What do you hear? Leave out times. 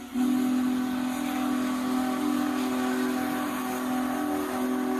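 Union Pacific Big Boy No. 4014 steam locomotive's chime whistle blowing a deep chord of several notes in long blasts, with two short breaks, over hissing steam.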